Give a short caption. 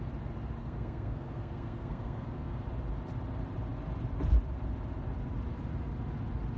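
Steady low rumble of a car heard from inside the cabin while it sits in slow traffic.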